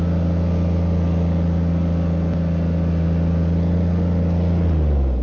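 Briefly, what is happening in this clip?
Compact tractor engine running steadily while driving a PTO-driven prototype stump grinder.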